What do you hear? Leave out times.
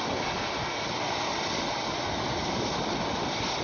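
Airbus A340-300's four CFM56 jet engines spooling up from taxi power to takeoff thrust.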